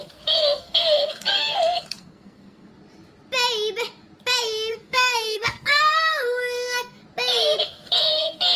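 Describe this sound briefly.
A toy copycat toucan repeating recorded speech back in a sped-up, very high-pitched voice, in short bursts of several syllables with two brief pauses.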